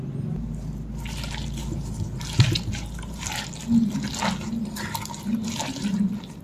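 A hand mixing masala-coated chicken pieces with fresh herbs and leaves in a clay pot: wet squelching and leafy rustling in a run of short crackly sounds, which ease off near the end.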